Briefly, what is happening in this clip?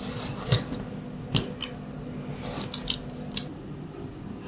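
Craft knife cutting a thin card pattern along a steel ruler on a cutting mat: a faint series of short, sharp slicing scrapes at irregular intervals.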